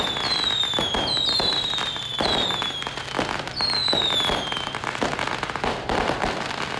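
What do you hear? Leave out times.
Fireworks and firecrackers going off in a continuous rapid crackle of bangs.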